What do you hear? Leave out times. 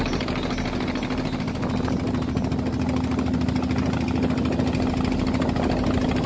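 Boat engine running steadily at a constant speed: an even, unbroken drone with a steady hum.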